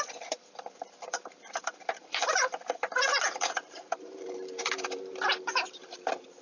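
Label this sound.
glue bottle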